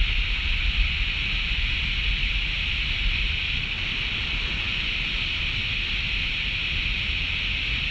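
Steady rush of road and wind noise from a car driving at speed on hard-packed snow and gravel: an even hiss over a low rumble, with no change in pace.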